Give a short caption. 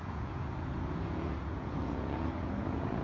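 Road traffic on the street below the walkway.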